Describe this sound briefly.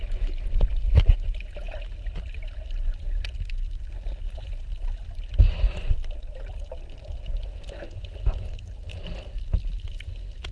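Water splashing and gurgling around an action camera at the sea surface and going under.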